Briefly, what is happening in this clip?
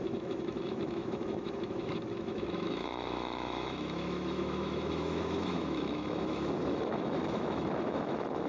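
Bajaj Pulsar motorcycle's single-cylinder engine running under way in traffic.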